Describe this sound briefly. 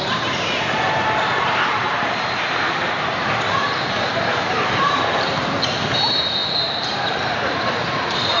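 Basketball game noise in a large, echoing hall: basketballs bouncing on the hardwood court and a babble of players' and spectators' voices, with brief high squeaks coming and going.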